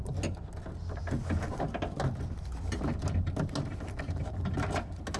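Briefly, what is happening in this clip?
Irregular clicks, knocks and rattles of hands working inside a car door cavity, freeing the door lock unit and its cables, over a steady low hum.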